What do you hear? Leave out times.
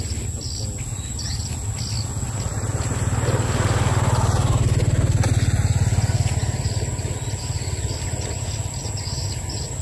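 Insects trill steadily, with repeated chirps over the top.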